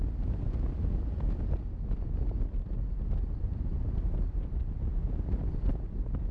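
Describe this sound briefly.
Wind buffeting the microphone of a camera on a moving vehicle, a steady loud low rumble mixed with road noise, with faint scattered ticks.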